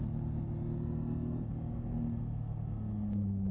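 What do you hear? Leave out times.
Triumph Tiger 800 XCA's three-cylinder engine running while the bike is ridden, its pitch stepping up and down several times with throttle and gear changes.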